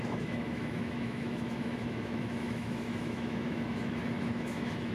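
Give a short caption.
Interior noise of a high-speed train running at speed: a steady rumble with a constant low hum.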